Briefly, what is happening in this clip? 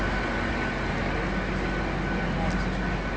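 Steady drone and whine of a stationary GWR Class 800 train standing at the platform, with scattered sharp clicks from walking on the platform.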